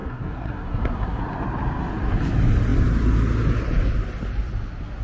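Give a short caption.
A car driving past on a street.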